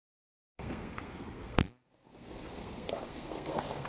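Silence at first, then faint outdoor background noise, broken a little under two seconds in by one sharp, loud click and a brief dropout: an edit splice. Afterwards calm harbour water lapping gently, with small rustles.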